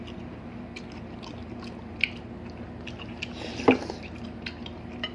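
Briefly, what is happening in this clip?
Spoons clinking now and then against glass bowls during eating, a few sharp clinks standing out, with soft eating sounds between. A low steady hum runs underneath.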